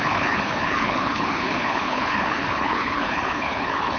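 Steady hiss of rain on a wet street, with a few faint ticks of drops.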